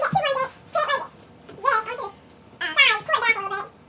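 A high-pitched voice speaking in short bursts with brief pauses between.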